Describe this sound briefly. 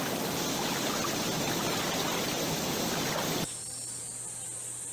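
River water running and lapping around dyed cloth being rinsed in a mountain stream.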